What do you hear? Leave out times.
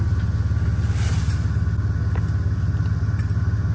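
A steady low engine hum, like a vehicle idling, with a few faint clicks and knocks.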